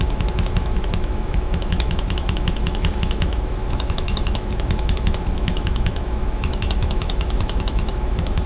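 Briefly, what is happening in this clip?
Gateron-made Revo White mechanical keyboard switches, each lubed with a different grease, pressed rapidly over and over in short runs of clacking with brief pauses between them, as each switch is tried in turn to compare how the lube changes its sound.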